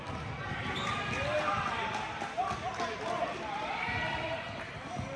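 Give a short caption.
Basketball game in a large gym: the ball bouncing on the court, with players and spectators calling out throughout.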